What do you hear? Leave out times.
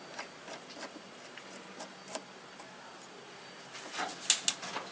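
Scattered sharp metal clicks and knocks as washing-machine spin-clutch parts are handled and the drive pulley is fitted back onto the shaft. They come in small pairs.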